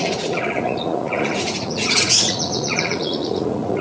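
Songbirds calling: short chirps repeat every half second or so, and a fast, rattling trill runs for about a second and a half from around two seconds in.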